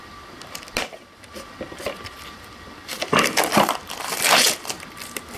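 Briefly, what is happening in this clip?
Plastic shrink-wrap film being picked at and peeled off a Blu-ray steelbook case. Scattered small clicks and crackles.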